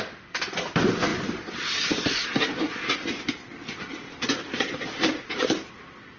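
Cardboard shipping box being handled and set down on a table: scraping and rustling of cardboard with several knocks, stopping about five and a half seconds in.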